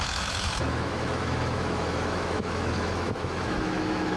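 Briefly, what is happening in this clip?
Farm tractor's diesel engine running steadily while it pulls a livestock trailer loaded with cattle.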